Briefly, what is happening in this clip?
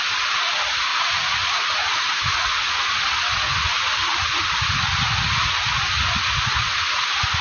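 Waterfall rushing in a steady, even hiss.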